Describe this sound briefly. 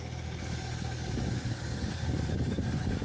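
A car engine idling steadily with a low, even hum.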